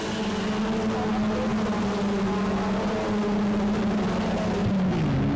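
A pack of hatchback stock cars racing on an oval, their engines running hard in a loud, steady drone over a dense haze of noise. The engine note drops in pitch a little after five seconds in.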